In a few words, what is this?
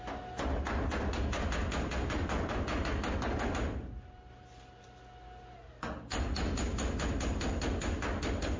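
hammer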